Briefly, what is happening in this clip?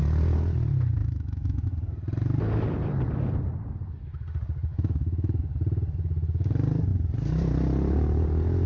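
Pit bike engine running as it is ridden along a dirt trail.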